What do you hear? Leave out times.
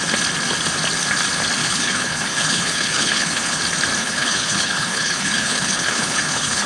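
Fish frying in hot oil.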